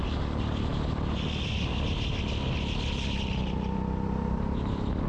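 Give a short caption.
Go-kart engine running hard, heard from on board.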